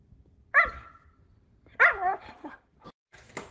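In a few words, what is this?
dog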